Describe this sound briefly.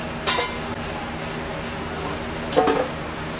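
Hand screwdriver working a screw into the bottom of a stainless-steel bowl liner fitted in a wooden hotpot.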